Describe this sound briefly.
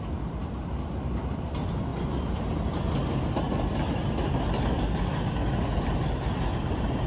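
New York City subway train running over steel elevated track.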